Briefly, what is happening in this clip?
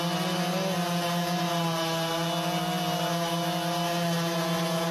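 Two-stroke Husqvarna chainsaw held at full throttle while cutting through a large log with a 20-inch 3/8 chain. The engine pitch repeatedly sags and recovers as the chain loads up in the cut.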